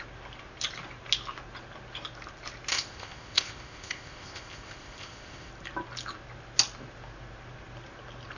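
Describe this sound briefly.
Close-up eating of fried chicken wings: irregular wet mouth smacks and chewing, with short sharp clicks scattered through.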